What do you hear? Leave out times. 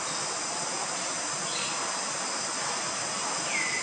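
Forest ambience: a steady, high-pitched drone of insects over a constant hiss.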